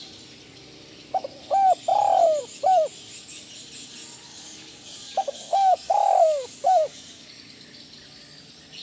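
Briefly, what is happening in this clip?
Spotted dove (tekukur) cooing.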